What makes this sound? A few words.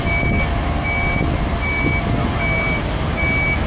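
backup alarm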